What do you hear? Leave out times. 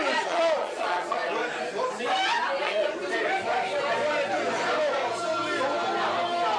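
Crowd chatter: many people talking over one another at once, at a steady, fairly loud level.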